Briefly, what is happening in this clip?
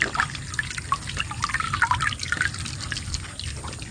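Water sloshing and dripping in a plastic basin as fresh ginger rhizomes are swished and rinsed by hand in muddy water, with irregular small splashes and drips.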